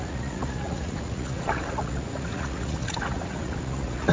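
Paddling a small boat on calm lake water: a few faint paddle strokes and soft knocks over a low haze of wind and water.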